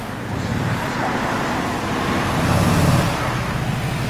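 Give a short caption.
Road traffic.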